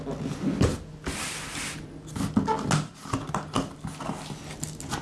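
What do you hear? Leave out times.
Packing tape ripped off a cardboard shipping box in several short hissing strips, with cardboard flaps scraping and knocking as the box is opened.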